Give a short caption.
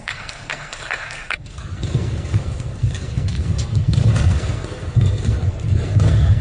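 Badminton rally in a large hall: sharp cracks of rackets striking the shuttlecock at irregular intervals, over heavy thuds of the players' footsteps and lunges on the court mat.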